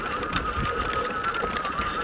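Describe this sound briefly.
Electric wheelchair trike's drive motor whining steadily at one pitch while riding over a gravel track, with a few sharp knocks.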